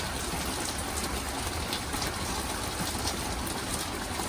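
Steady thunderstorm noise: an even hiss of rain and wind, with a low wind rumble on the microphone.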